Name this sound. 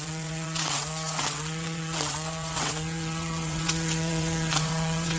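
string trimmer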